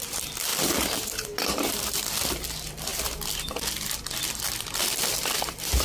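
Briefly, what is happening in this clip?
Plastic parcel wrapping and bubble wrap crinkling and tearing as it is handled and cut open, with irregular sharp crackles and rips.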